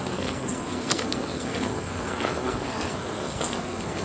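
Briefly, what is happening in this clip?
A steady, high-pitched insect drone from the surrounding forest, with scattered light crunches of footsteps on the dirt trail.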